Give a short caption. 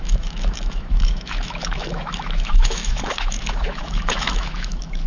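A hooked fish splashing at the surface of shallow water as it is drawn in on the line.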